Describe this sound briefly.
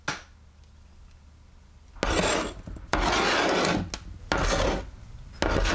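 Hand-tool work on wooden golf clubs and their metal shafts.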